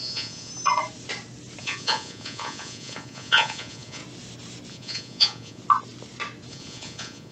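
Thin plastic weighing boat crinkling and clicking in nitrile-gloved hands as it is wiped clean with an alcohol pad: faint, irregular small clicks and crackles, a few sharper ones.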